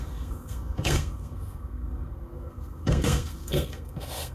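Wooden cabinet doors being opened and shut, giving a few sharp clicks and knocks from the doors and their catches: one near the start, one about a second in, and several close together a little past three seconds.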